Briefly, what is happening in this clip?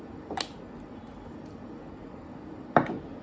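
Two sharp knocks against quiet room tone.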